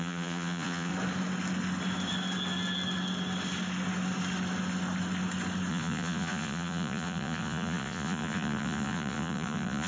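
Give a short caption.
Steady, loud mechanical hum with a hiss on top while food fries in hot oil in a pan.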